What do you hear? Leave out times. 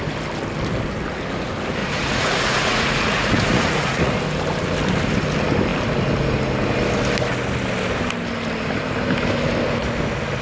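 Wakeboard boat's engine running as it passes at speed across the water.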